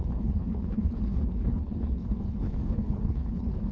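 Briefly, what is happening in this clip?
Wind buffeting the microphone of a bike-mounted camera, with a steady low rumble of road-bike tyres rolling on asphalt at speed.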